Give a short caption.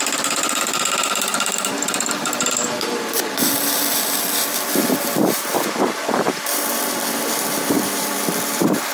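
Arc welder with a gun-type torch crackling and hissing in several runs, building up weld on a worn steel shaft to rebuild it, over a steady electrical hum.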